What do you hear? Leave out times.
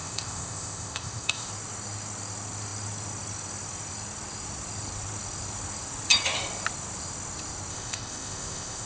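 Scattered sharp metallic clicks, about fifteen at irregular intervals, from a hand-cranked winch being worked to haul up a tower on a rope. Steady high-pitched insect chirring runs underneath.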